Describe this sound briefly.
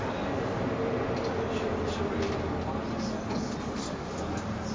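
Engine of a preserved Leyland Titan double-decker bus running as it drives, heard from inside the lower deck as a steady low drone with road noise.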